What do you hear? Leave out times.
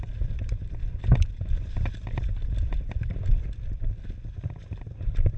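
Mountain bike rolling fast over a rough dirt singletrack: a steady low rumble from the tyres, with frequent sharp knocks and rattles as the bike hits roots, rocks and bumps.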